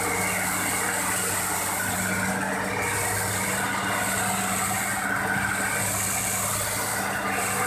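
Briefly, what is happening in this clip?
Heavy excavator's diesel engine running steadily close by, a deep even drone with some rattle, over a high hiss that comes and goes.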